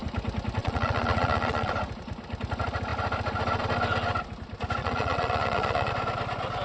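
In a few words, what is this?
scooter engine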